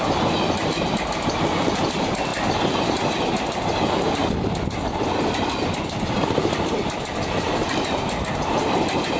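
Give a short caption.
Passenger coaches of an express train, hauled by a WAP-4 electric locomotive, passing close by at speed: a loud, steady rumble with the wheels clattering over the rail joints.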